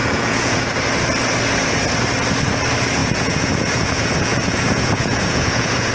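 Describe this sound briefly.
Case IH 1666 combine running under load while harvesting corn: a steady engine and threshing-machinery drone.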